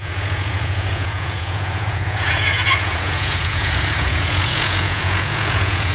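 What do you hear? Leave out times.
Small propeller aircraft engine running in the distance, a steady low drone.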